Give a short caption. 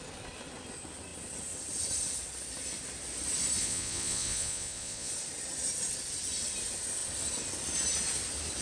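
Freight train of tank cars and hopper cars rolling past close by: a steady rumble of steel wheels on rail with clicking over the rail joints.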